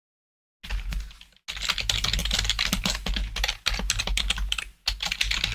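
Fast typing on a computer keyboard: rapid key clicks in several bursts with short pauses, starting about a second in, over a low hum.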